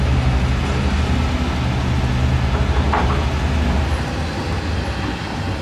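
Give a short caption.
Diesel engines of several hydraulic excavators running steadily under digging load, with a few short knocks from the machines' buckets and booms.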